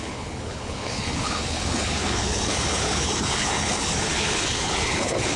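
Low, steady background noise inside a parked car's cabin, with a short click about five seconds in.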